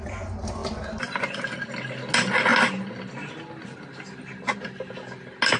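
A metal cooking pot and a wire mesh strainer clanking together as the pot is tapped out over the strainer to drain hot cooked rice: a quick cluster of sharp metal knocks about two seconds in, then two single knocks later on.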